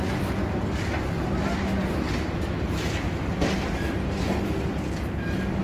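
Construction machinery engine running steadily with a low drone and a hum that comes and goes, with a few light knocks over it.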